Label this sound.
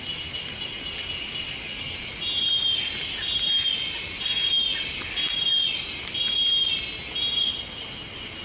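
insects and bird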